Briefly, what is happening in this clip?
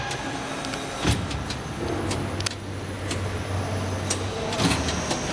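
Horizontal plastic injection moulding machine running on a factory floor.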